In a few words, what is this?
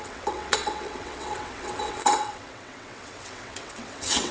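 metal parts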